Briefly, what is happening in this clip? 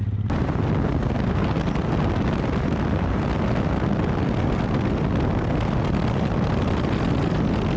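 Cruiser motorcycle engine running at low speed with a deep, steady low rumble.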